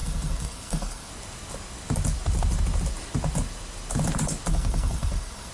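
Typing on a computer keyboard while editing code, in short bursts of key clicks with pauses between.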